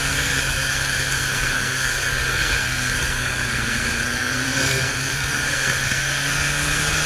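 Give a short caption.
Kawasaki Zephyr 750's air-cooled inline-four engine running on the move, heard from the rider's seat with wind rushing over the microphone.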